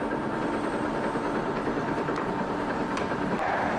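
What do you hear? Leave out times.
Okuma LS-540 gear-head engine lathe running under its 10 HP motor drive, a steady mechanical hum with a thin steady tone, as the carriage is power-traversed along the bed.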